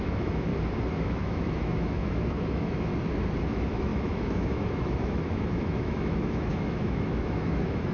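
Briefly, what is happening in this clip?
Steady low roar of an airliner cabin in flight, the engine and airflow noise of cruise.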